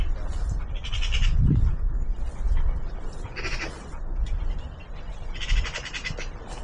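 A few short, rattling animal calls, about five, spaced a second or two apart, over a low rumble of wind on the microphone that swells about one and a half seconds in.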